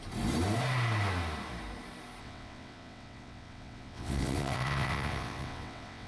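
2002 Toyota Corolla's four-cylinder engine revved twice from idle, heard from inside the cabin. Each rev rises and falls over about a second and a half, the second about four seconds after the first. The throttle is blipped to watch the oxygen sensors respond during a catalytic converter efficiency check.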